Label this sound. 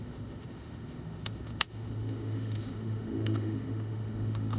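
vehicle engine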